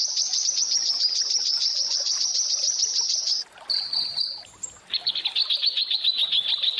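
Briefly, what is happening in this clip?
A small songbird singing in long, fast, harsh trills.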